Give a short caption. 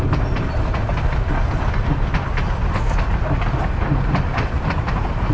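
Steam train hauled by East Broad Top #16, a Baldwin 2-8-2 Mikado, running past with a steady low rumble and wheels clacking on the rails.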